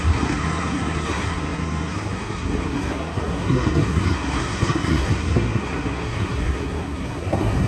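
Steady low background rumble, with irregular low bumps through the middle. Near the end the sound changes abruptly to a duller background.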